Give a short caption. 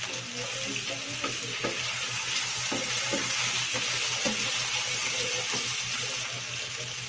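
Pork pieces sizzling steadily as they fry in a nonstick frying pan, with a spatula scraping and stirring them around the pan. A few sharp clicks stand out.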